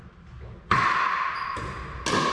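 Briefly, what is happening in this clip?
Pickleball rally: sharp pops of paddles striking the hollow plastic ball, echoing in a large hall. About a dozen hits.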